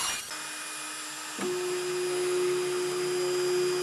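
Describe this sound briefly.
Makita compact router spindle on a CNC machine cutting pine: a harsh, rasping cutting noise under a steady high whine.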